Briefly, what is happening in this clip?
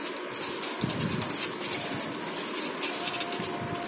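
Rustling and scraping handling noise close to the microphone while a cut thermocol (expanded polystyrene) panel is moved about.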